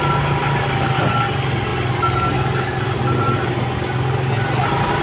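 Motorcycle engine running steadily at low speed amid street traffic noise, with a faint short high beep repeating about once a second.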